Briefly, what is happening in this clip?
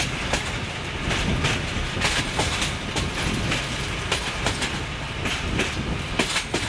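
Passenger train wheels running over rail joints at speed: a rapid, irregular clickety-clack of clicks over a steady rolling rumble, heard through an open carriage window.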